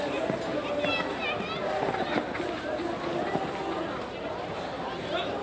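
Indistinct voices of spectators and a steady hum of outdoor crowd noise, with no clear words.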